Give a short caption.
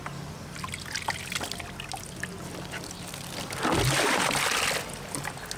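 Water splashing and sloshing in a plastic basin as hands wash a baby monkey.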